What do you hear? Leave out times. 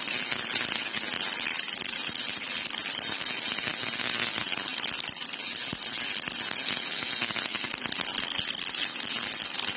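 Cobot-held MIG welding torch running a continuous arc along a vertical seam on a steel column, a steady crackling hiss with spatter.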